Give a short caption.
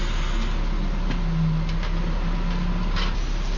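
Roadside traffic.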